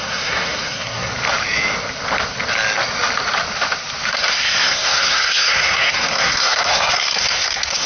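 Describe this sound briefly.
Sailing boat's sheets and blocks being worked through a tack.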